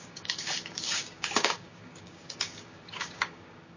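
Plastic wrap being ripped open and crinkled around a packaged trading card, in a series of short, crackly bursts.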